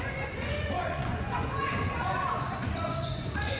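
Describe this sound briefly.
Basketball bouncing on a hardwood gym floor during play, under a continuous mix of spectators' and players' voices calling out, echoing in a large gym.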